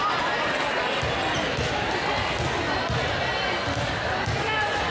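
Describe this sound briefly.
Gym noise: indistinct voices of players and spectators, with repeated thuds of balls bouncing on the court floor.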